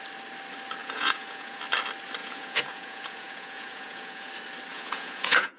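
Pampered Chef Veggie Wedger with stainless steel blades being handled over a lemon: a few light clicks, then one sharp click near the end as the bladed top is pushed down through the lemon.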